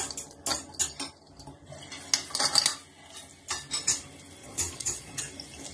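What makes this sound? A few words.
water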